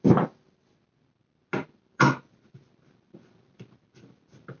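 Three short, loud knocks and clatters of handling in the first two and a half seconds, then a run of faint ticks and clicks as a screwdriver is fitted to the screw in the wheel cap of a Dyson Cinetic Big Ball vacuum cleaner.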